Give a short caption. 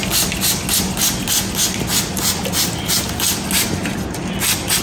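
Birds chirping.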